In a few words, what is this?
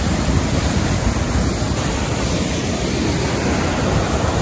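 waterfall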